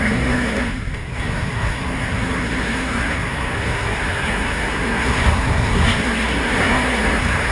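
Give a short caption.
ATV engine idling low while a car swells past on the road.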